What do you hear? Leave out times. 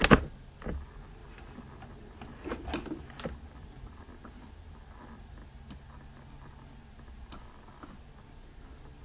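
Scattered light clicks and taps of a boxed action camera and its packaging being handled.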